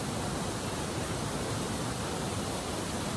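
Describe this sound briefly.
Waterfall pouring: a steady, dense rush of falling water.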